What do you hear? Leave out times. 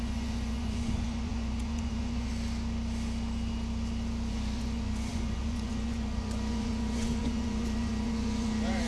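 A truck engine idling steadily with a low hum.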